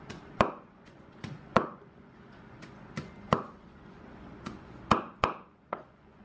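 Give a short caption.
Cleaver chopping minced chicken mixed with thin noodles on a round wooden chopping board: a dozen or so sharp chops at an uneven pace, some in quick pairs.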